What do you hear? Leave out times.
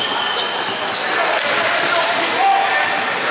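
Live indoor basketball game sound: a ball dribbling and bouncing on the court amid the talk and calls of players and spectators, echoing in a large gym.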